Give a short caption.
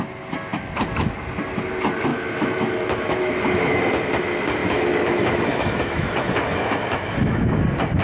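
Ueda Electric Railway Bessho Line electric train passing a level crossing.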